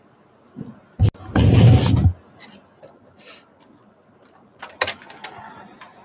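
Off-camera handling noises: a sharp click about a second in, then a loud scraping rub lasting about a second, and a few more sharp clicks with light rustling near the end.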